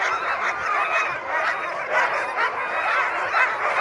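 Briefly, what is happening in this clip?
A large pack of harnessed Alaskan husky sled dogs barking and yelping all at once in a continuous, overlapping din, the excited clamour of teams eager to run at a race start.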